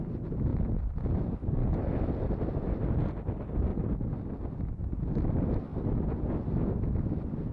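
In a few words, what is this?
wind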